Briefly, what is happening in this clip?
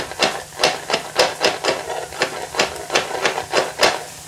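Kitchen knife chopping garlic on a cutting board.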